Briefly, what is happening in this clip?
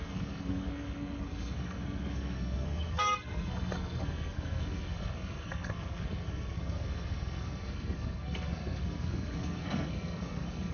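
Diesel engines of a dump truck and an excavator running steadily.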